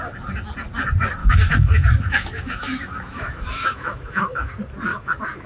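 A large flock of domestic ducks quacking continuously, many short calls overlapping.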